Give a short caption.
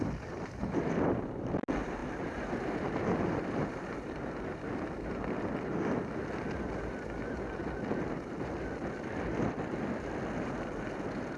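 Wind rushing over an action camera's microphone during a fast ski run, mixed with the hiss and scrape of skis on hard-packed groomed snow. The rushing rises and falls.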